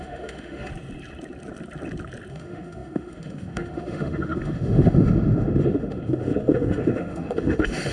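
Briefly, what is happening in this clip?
Scuba diver breathing through a regulator underwater. Short hissing inhalations alternate with low rumbling bursts of exhaled bubbles, about four breaths in all.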